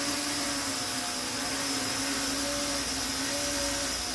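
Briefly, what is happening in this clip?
Sawmill saw running through a hardwood log: a steady, loud machine noise with a wavering whine.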